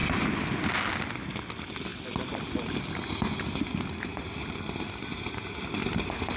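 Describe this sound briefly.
Ground fountain firework spraying sparks with a steady hiss, broken by scattered sharp pops and crackles, a few of them louder.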